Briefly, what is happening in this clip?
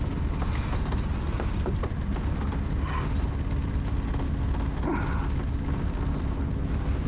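A boat's outboard motor running steadily, a low, even hum.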